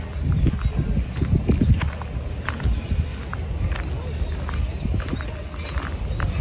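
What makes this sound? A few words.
footsteps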